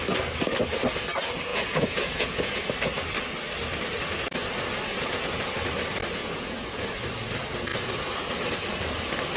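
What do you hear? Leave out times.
Chopped duck meat with lemongrass and chilies sizzling in a steel pot, stirred with a metal ladle that clinks and scrapes against the pot in quick runs over a steady hiss.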